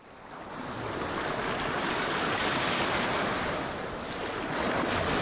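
Sea waves washing onto a beach: a steady wash of surf that fades in at the start and swells twice, the second surge, near the end, the louder.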